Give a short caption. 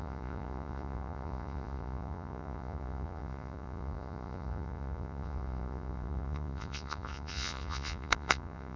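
Steady low rumble of open-air background noise in a garden centre yard.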